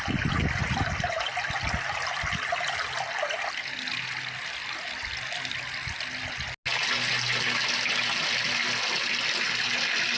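Spring water pouring from a wooden spout and splashing onto water and stones, a steady rushing. About six and a half seconds in it breaks off for an instant and comes back louder and hissier.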